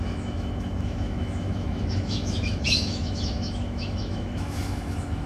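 Birds chirping in a quick flurry of short high calls about two to four seconds in, over a steady low rumble.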